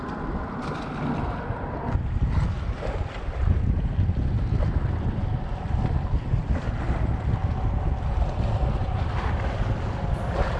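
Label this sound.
wind and waves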